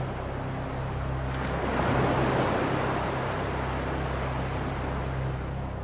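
A steady rushing noise over a low, constant hum, swelling about two seconds in and easing back down.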